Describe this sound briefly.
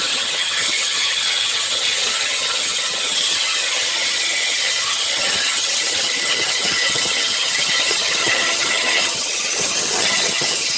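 Drill Master power tool with a saw blade cutting through the steel exhaust pipe at the catalytic converters, a steady, harsh metal-cutting noise.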